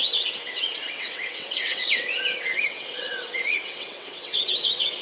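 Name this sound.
birds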